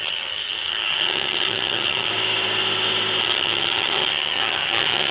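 BMW 7 Series (E38) sedan's engine held at high revs while its wheels spin on concrete, with a steady tyre squeal over the engine. The revs drop briefly about four seconds in, then pick up again.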